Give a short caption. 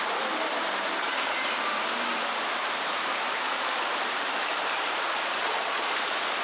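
Ornamental fountain water spouting from sculpted jets and splashing steadily into its basin.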